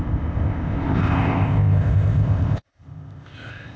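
A steady, low motor drone that stops abruptly near the end, leaving a much quieter background.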